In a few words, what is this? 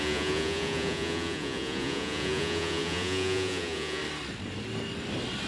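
UTV engine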